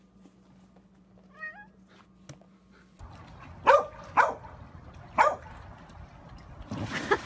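Several short, sharp animal calls, then a splash as a person on an inflatable float tips into a swimming pool near the end. Before that there is a faint short call about a second in.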